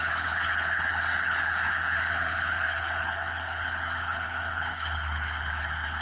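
Homemade portable band sawmill at work: its engine running with a steady low hum while the band blade saws lengthwise through a log, a continuous sawing noise over the engine. About five seconds in, the engine note gets louder.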